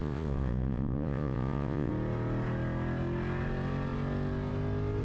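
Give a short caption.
Ford Mustang GT's 5.0 V8 running through an open dump exhaust, heard from inside the cabin.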